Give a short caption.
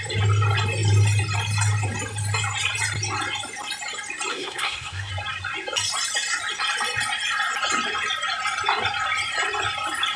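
Chicken pieces deep-frying in hot oil in a wok and a frying pan: a steady, dense crackling sizzle.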